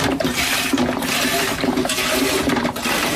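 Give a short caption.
Alcohol fuel being poured from a plastic bottle into the brass fuel tank of an adjustable alcohol stove: a steady running of liquid.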